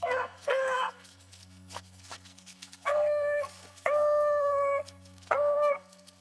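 Beagle baying loudly in five pitched calls: two short ones, then three longer calls held level. This is a rabbit hound giving voice as it works a rabbit's scent.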